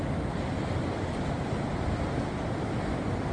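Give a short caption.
The Neckar river in flood, fast brown water rushing steadily under a bridge.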